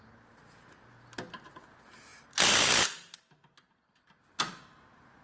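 Impact wrench hammering a brake caliper bolt tight through an impact socket in one short burst about halfway through, followed by a single sharp click about a second and a half later.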